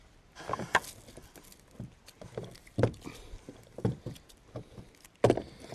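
Gear being handled on a kayak: irregular knocks, clunks and scrapes, with sharp knocks about a second in, around three and four seconds in, and another near five and a half seconds.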